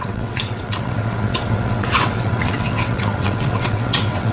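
A person chewing rotisserie chicken and smacking his lips, heard as scattered short wet mouth clicks over a steady low hum.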